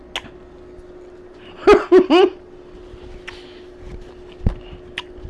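A woman chewing a mouthful of food hums an appreciative 'mm-mm-mm' three times in quick succession, over a steady low hum. There are a few faint clicks and light rustles as she wipes her mouth with a paper towel.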